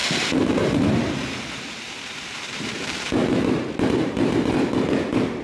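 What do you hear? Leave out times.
Fireworks and firecrackers going off without pause: dense crackling with many sharp bangs.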